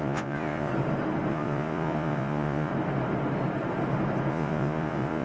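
Steady cabin noise of a Boeing 737-500 in flight, heard inside the cabin beside the wing: the drone of its CFM56 turbofan engine and the rush of airflow. A brief sharp click about half a second in.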